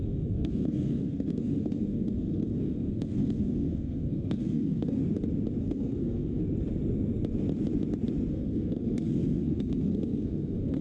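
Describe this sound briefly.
Fireworks display: aerial shells bursting in an irregular string of bangs and crackles over a constant heavy low rumble.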